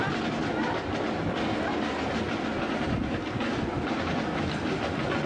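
Water polo game in a pool: a steady din of crowd voices with water splashing, and a short, high referee's whistle near the end.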